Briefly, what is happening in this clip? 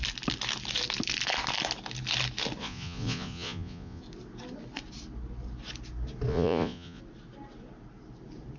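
Handling noise from plastic walkie-talkies and their packaging: several sharp knocks and clicks as the hard cases are handled and set down.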